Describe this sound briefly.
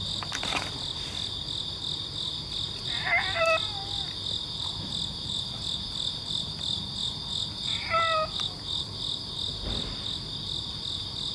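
A steady, high, rapidly pulsing chorus of insects.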